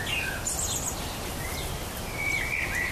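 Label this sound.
bird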